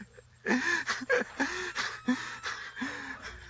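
A man laughing in short, breathy, broken bursts with gasps between them, a release of pent-up tension.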